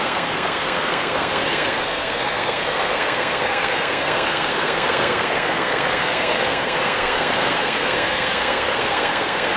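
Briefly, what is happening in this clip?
A small creek waterfall: water pouring steadily through the gaps of a low concrete-block weir, a constant rush of water.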